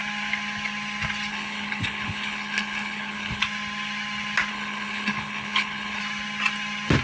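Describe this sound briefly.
Hard 3D-printed plastic parts clicking and knocking as they are handled and fitted together: scattered light clicks.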